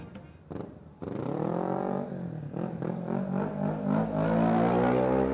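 A motor vehicle engine accelerating past, its pitch climbing, dropping back and climbing again as it shifts up through the gears.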